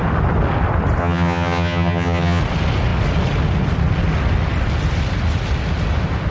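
Erupting volcano's lava fountain: a steady, deep rushing noise with no separate blasts.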